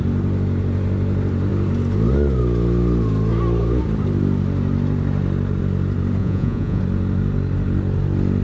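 Kawasaki Ninja ZX-6R inline-four with a Graves Motorsport aftermarket exhaust running steadily at low revs. About one and a half seconds in, the revs rise briefly and fall back.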